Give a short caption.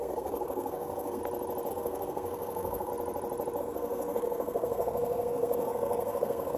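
1965 DeVilbiss air compressor running, its 1/2 HP electric motor driving the pump with a steady hum and a fast, even pulsing.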